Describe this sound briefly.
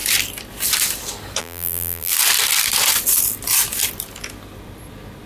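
Unboxing of a cardboard shoebox: a few sharp clicks and taps from the lid and box.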